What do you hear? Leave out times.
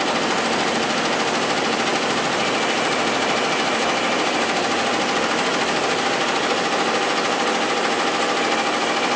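Tajima multi-head embroidery machine starting up and stitching the tack-down line of an applique. A few sharp clicks come first.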